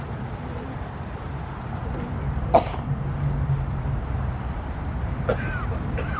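A single cough or throat-clear about two and a half seconds in, the loudest sound here, over a steady low hum. A few short squeaky chirps come near the end.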